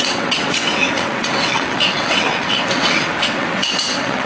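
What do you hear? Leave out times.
Chef's knife cutting a seared portobello mushroom cap against a plastic cutting board, making a run of sharp taps and knocks.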